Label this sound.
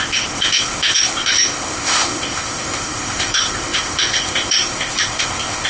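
metal chips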